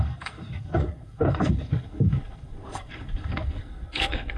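Irregular knocks and clatter of fishing gear being handled in a small wooden or fibreglass boat.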